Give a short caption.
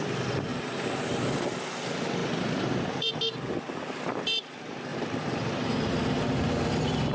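Trucks and tractors running past with their horns sounding.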